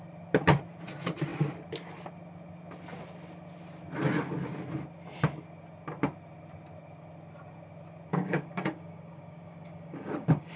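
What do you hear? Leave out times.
Plastic shrink-wrap rustling and a cardboard card box being handled: irregular taps, clicks and scrapes as the box is unwrapped, its lid lifted off and the cards slid out. A steady low hum runs underneath.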